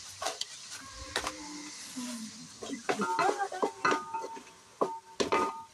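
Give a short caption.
Sticks of firewood being handled and pushed into a small metal cookstove under a pot.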